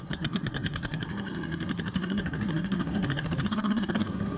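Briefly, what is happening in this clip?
Single-cylinder diesel engine of a two-wheel walking tractor working hard as it drags a loaded rice trailer through deep mud. The revs sag and pick up again several times.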